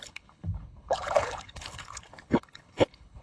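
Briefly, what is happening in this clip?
Water splashing and sloshing in irregular bursts as a hand dips small die-cast toy cars into water and lifts them out dripping, with short quiet gaps between the bursts.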